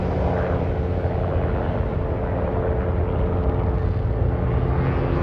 Castle Donington, UK - British Motorcycle Grand Prix 2003 ... moto grand prix ...
Free Practice ... part one ... Melbourne Loop ... Donington Park ... mixture of 990cc four strokes and 500cc two strokes ... associated noises ... footsteps on gravel ... planes flying into East Midlands Airport ... etc ... ECM 959 one point stereo mic to Sony Minidisk ...
Derby, UK, 12 July 2003, ~10:00